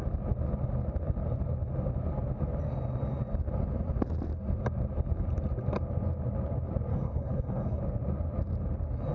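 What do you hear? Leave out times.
Loud, steady wind rush and low rumble on a bike-mounted action camera's microphone while a road bike rides at race speed, with tyre and road noise underneath.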